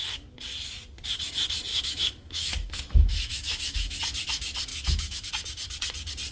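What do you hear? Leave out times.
Sandpaper rubbed by hand in quick back-and-forth strokes along the edge of a leather piece, sanding down a dried coat of acrylic edge paint to round the edge. The scraping comes in runs broken by short pauses.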